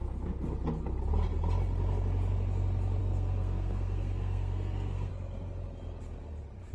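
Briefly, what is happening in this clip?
Heavy diesel engines of a JCB backhoe loader and a tractor running, the engine note rising and falling as the loader works its bucket.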